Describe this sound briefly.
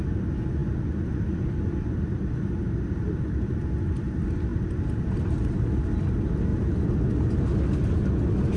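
Loud, steady low rumble inside the cabin of a Boeing 787-10 during landing.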